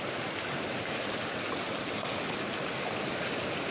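Steady rushing of stream water, with one brief tick a little over one and a half seconds in.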